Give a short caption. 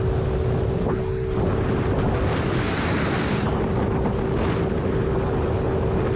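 Kymco Agility 50 scooter engine, fitted with a freshly fitted 72cc big-bore kit that is being run in, cruising at a steady speed and holding one steady note, with heavy wind noise on the microphone.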